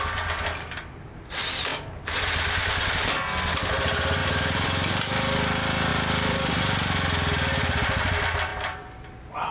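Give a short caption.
Small portable generator engine, fed hydrogen-oxygen (HHO) gas from an electrolyzer, being pull-started with its recoil cord. Several short pulls turn it over.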